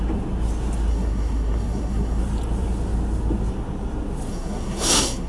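Steady low rumble of a car idling, heard inside the cabin, with a faint steady hum over it. About four and a half seconds in comes one short breathy hiss.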